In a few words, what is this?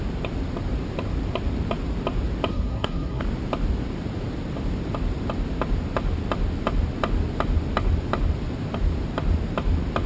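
clicking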